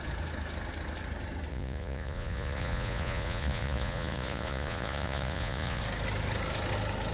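1951 Nash Statesman's flathead straight-six engine idling steadily with the hood open, the belt-driven fan turning and the air-conditioning compressor switched off.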